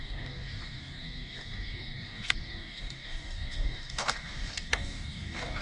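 Outdoor ambience on a boat: a low rumble with a steady high-pitched hum underneath, broken by a few short sharp clicks or knocks, about four of them from halfway through to near the end.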